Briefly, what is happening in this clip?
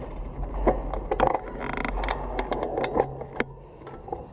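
Mountain bike rolling over a dirt trail: a steady rumble of the tyres with frequent sharp clicks and rattles from the bike over bumps.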